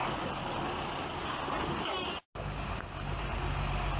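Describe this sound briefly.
Road vehicles (a car, a dump truck and a chiva bus) driving slowly through muddy puddles: engines running steadily, with tyres churning through water and mud.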